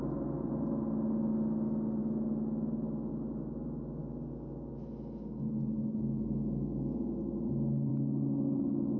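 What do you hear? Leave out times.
Large hanging gongs played continuously with soft felt-tipped mallets, a wash of deep, overlapping ringing tones that pulses louder and softer.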